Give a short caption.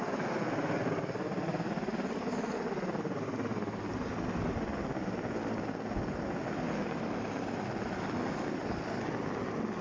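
Rescue helicopter hovering low overhead: a steady rotor and engine din mixed with the rush of rotor downwash.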